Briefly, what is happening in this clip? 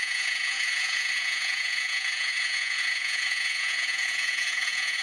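A 7/8in-scale Accucraft Quarry Hunslet live-steam model locomotive running on a stand, giving a steady hiss from its exhaust as the newly fitted regulator valve is turned.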